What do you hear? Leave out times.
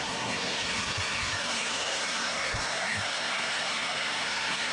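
Homemade auger concrete mixer running: a steady motor and chain-drive whine under the rasp of dry concrete mix being churned in the hopper, with a few low thuds.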